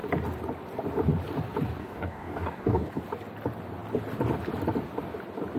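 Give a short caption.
Choppy bay water slapping and sloshing irregularly against a fishing kayak's hull, with wind buffeting the microphone.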